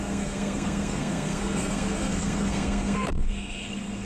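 Steady background hum with a low tone, broken a little over three seconds in by one sharp knock or thud, after which the hum sounds quieter and duller.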